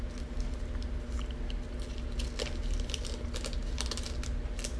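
Chocolate bar's foil-lined wrapper crinkling as it is folded in the hands, a run of irregular sharp crackles that is thickest in the middle, with chewing.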